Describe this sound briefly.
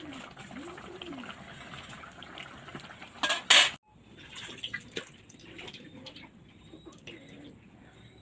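A spatula scraping and clattering against a cooking pot in irregular strokes as cooked polao rice is stirred and tossed.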